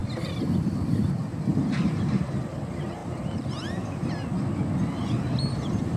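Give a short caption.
Several small songbirds chirping and calling in short, scattered notes over a low wind rumble on the microphone.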